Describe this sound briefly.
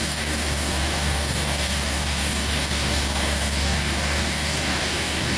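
Bandsaw mill running with its blade cutting lengthwise through a large log: a steady, loud machine drone with a low hum under a broad hiss of the cut.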